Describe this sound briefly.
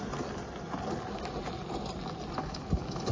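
Crunching and rattling of gravel under the wheels of a light aircraft and its small yellow tow tug as the plane is pulled along, with scattered clicks of stones and footsteps.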